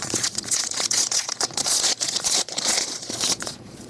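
Foil trading-card pack wrapper being torn open and crinkled by hand: a dense, crackly rustle full of sharp ticks that stops just before the end.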